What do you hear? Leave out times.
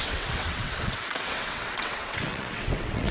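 Ice hockey skates scraping and carving across the ice, with many sharp clacks of sticks on the puck and against each other. A low rumble from wind and movement on the microphone runs underneath.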